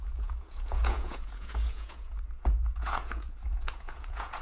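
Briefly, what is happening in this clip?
Upper Deck Series Two hockey card box and its foil packs being torn open by hand: irregular ripping and crinkling of cardboard and foil wrappers.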